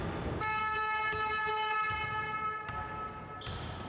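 Basketball arena buzzer sounding once, a steady horn tone lasting a little over two seconds.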